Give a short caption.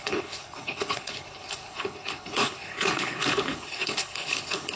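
Small plastic toy dishes and utensils being handled: scattered light clicks and taps.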